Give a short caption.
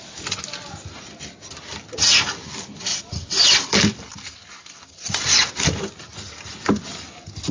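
Irregular scraping, rubbing and knocking of a screwdriver probing and prying at the taped top rim of a chest deep freezer's cabinet, while hunting for the buried capillary tube.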